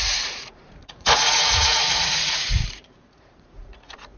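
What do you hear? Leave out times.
Milwaukee cordless ratchet spinning out bracket bolts through a socket and extension.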